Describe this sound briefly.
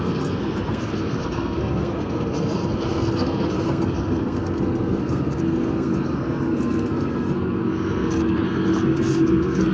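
Steady rumble of distant road traffic with an engine hum wavering in pitch through it, and one sharp click late on.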